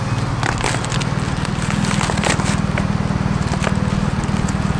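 Paper takeaway food box being opened, its cardboard flaps and wrapping crackling and tapping in short scattered clicks, over a steady low hum.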